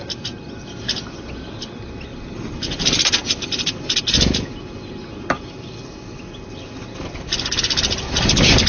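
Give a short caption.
A flock of European goldfinches busy at a feeder close to the microphone: scratchy, crackling bursts of fluttering and twittering.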